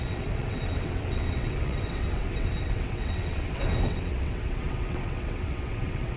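Metro train door-closing warning: a short high beep repeating about every half second, then the sliding doors shut about three and a half seconds in, over the steady low hum of the standing train.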